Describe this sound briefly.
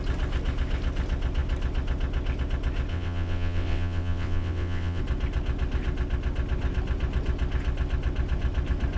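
A narrowboat's diesel engine running at a steady low speed.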